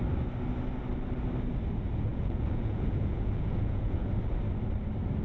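Motorcycle riding at a steady speed: the engine running under a loud, even rush of wind and road noise.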